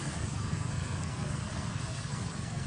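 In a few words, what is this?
vehicle engine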